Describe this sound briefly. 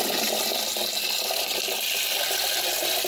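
Water pouring off a tilted bucket of soaked, fermented barley as the soaking water is drained from the grain.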